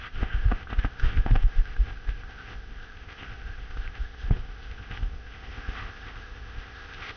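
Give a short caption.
Mountain bike descending a rough dirt singletrack at race pace: tyres rumbling over the ground.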